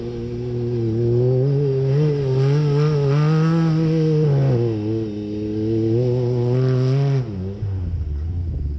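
Yamaha YXZ1000R side-by-side's three-cylinder engine held at high revs while the machine slides in circles on loose gravel. The revs sag briefly about four seconds in, climb again, then fall off about seven seconds in.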